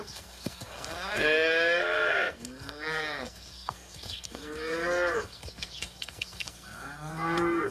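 Cattle mooing: about five drawn-out calls in a row, the longest around a second.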